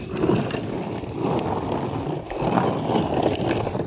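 Hard plastic wheels of a toddler's ride-on trike rolling over asphalt: a steady rough rumble with a patter of small rattles.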